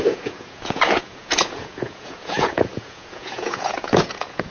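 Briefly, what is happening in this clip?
Hands handling old rubber gas masks: irregular rustling, creaks and light taps and knocks as the masks are turned over and set down on a cloth-covered surface.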